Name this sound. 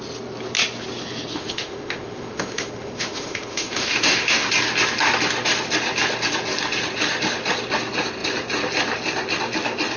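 paper napkin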